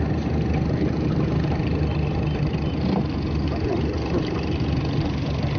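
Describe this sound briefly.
Boat outboard motor running steadily under way, a low even drone.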